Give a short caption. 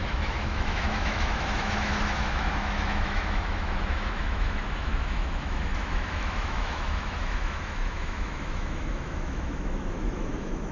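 Airbus A330's twin Rolls-Royce Trent 700 jet engines at takeoff thrust during the takeoff roll: a loud, steady roar with a deep rumble, easing slightly as the aircraft accelerates away.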